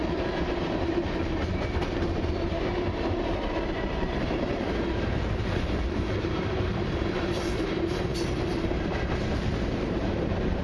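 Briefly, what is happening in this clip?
Cars of a mixed freight train rolling steadily past, steel wheels on rail: a constant rumble with a steady hum running under it.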